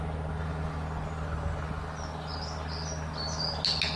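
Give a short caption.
Garden songbirds chirping and trilling, over a steady low hum.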